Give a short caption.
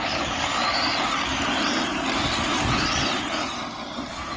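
Arrma Felony 6S brushless electric RC car driving on asphalt. Its motor whine rises and falls again and again as the throttle is worked, over a steady rushing noise.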